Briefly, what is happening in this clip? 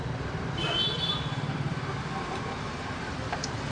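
Street traffic: the steady hum of passing vehicle engines.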